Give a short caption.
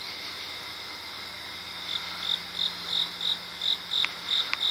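Night insect chorus: a steady, high, ringing trill of crickets.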